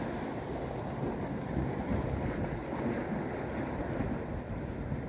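Propeller plane's engine droning overhead as it flies past, mixed with wind buffeting the microphone.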